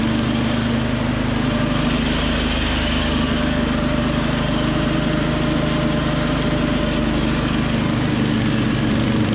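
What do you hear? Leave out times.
Wheel Horse 310-8 garden tractor's single-cylinder engine running steadily under load as it drives a front-mounted snowblower through heavy snow. The engine tone holds even throughout, with only slight shifts in the low rumble.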